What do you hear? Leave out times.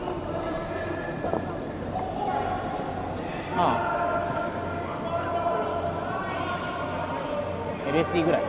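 Curlers' voices calling and talking out on the ice, heard indistinctly in the echoing rink hall.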